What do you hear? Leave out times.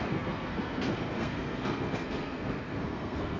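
El Chepe (Chihuahua–Pacífico) passenger train running through the canyon, heard from an open carriage window: a steady rumble and rush of wheels on rail.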